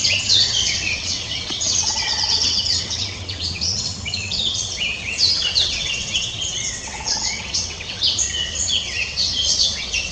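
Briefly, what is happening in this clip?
Dense chorus of many songbirds singing at once, overlapping chirps and trills.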